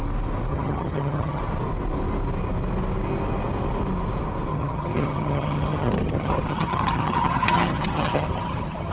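Steady road and engine rumble of a car driving at city speed, heard from inside its cabin through a dashcam microphone, with a little extra rattling noise about six to eight seconds in.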